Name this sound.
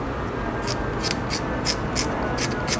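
hobby knife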